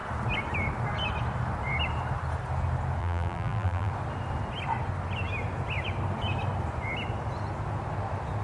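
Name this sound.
bird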